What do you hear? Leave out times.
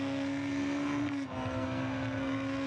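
Honda 1.6-litre race car engine heard from inside the stripped cabin under racing load, its pitch climbing steadily and dropping sharply at each gear change, several times over, over a steady low road drone.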